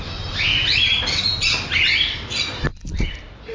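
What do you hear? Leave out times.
Many aviary birds calling at once: overlapping squawks and short chirps throughout.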